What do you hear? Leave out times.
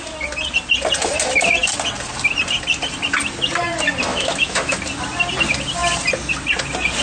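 A flock of young chickens peeping and clucking continuously in short high calls while they feed, with scattered sharp taps of beaks pecking at the feed.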